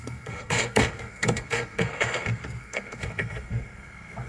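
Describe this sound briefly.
A metal bolt clicking and knocking against a plastic pipe as it is pushed through drilled holes and a wing nut is fitted. The sharp clicks are irregular.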